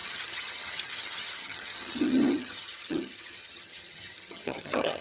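Capcay vegetables sizzling in a hot wok just after a little water has been added, a steady hiss that fades about two seconds in. Then come a few knocks and a clatter of cookware being handled.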